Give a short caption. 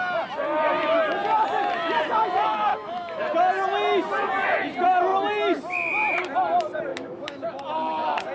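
Many voices shouting and calling over one another: players and sideline spectators at a rugby match.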